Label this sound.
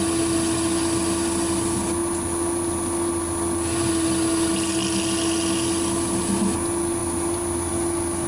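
lathe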